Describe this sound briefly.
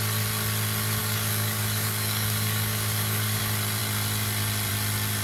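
Lego single-cylinder vacuum engine running fast through a Lego four-speed Lenco transmission, a loud steady mechanical whir.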